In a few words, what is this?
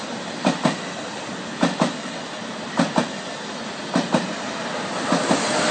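train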